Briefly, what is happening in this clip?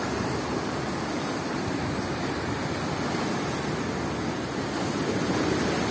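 Rough sea surf breaking and washing over a rock seawall and breakwater, driven by a strong wind that also buffets the microphone.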